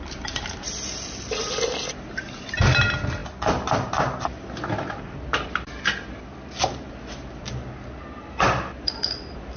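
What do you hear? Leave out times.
Kitchen prep handling sounds: a string of short clinks, clatters and knocks as bowls and a steel plate of peeled shallots are moved and the ingredients handled.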